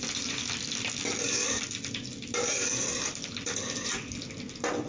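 Hot oil tempering of mustard and cumin seeds, curry leaves and green chillies sizzling as it is scraped with a steel spoon out of a kadai onto curd, the spoon knocking against the pan a few times.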